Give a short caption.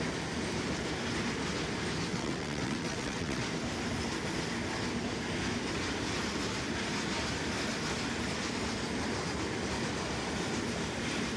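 A long freight train of open box wagons rolling past close by at speed, the wheels running steadily over the rail joints.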